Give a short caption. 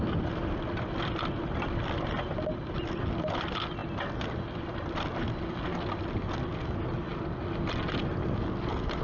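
Bicycle rolling along a paved path, heard from a handlebar-mounted camera: a steady rolling noise with wind buffeting the microphone, and frequent clicks and rattles from the bike and its front basket over bumps.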